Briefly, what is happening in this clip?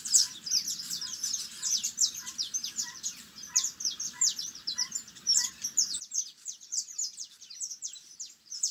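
Buff-necked ibis calling in a long, fast run of loud repeated calls.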